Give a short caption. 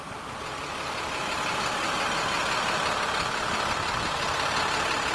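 International 7400 plow truck's diesel engine running steadily.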